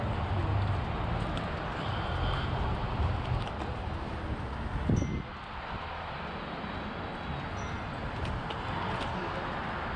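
Steady low outdoor background rumble with a short voice about four and a half seconds in.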